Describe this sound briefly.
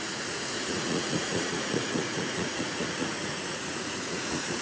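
A brush scrubbing a truck wheel and tyre, with scattered sharp knocks.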